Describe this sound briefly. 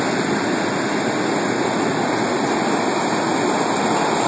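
Heavy surf from hurricane storm-surge waves breaking and washing up a sandy beach, a steady rushing wash of water that swells and eases.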